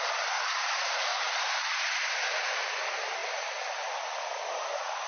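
Ocean surf washing on the beach: a steady hiss of breaking water that swells about one and a half seconds in, then slowly eases.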